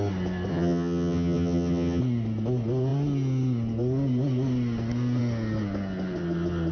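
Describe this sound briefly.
Motorbike engine revving.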